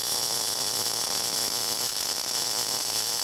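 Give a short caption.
MIG welding arc crackling steadily as square steel tube legs are welded to a steel base plate.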